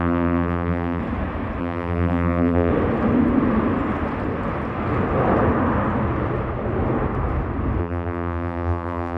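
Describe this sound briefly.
Jet noise of an Airbus A330-300 airliner with Rolls-Royce Trent 700 engines coming in to land.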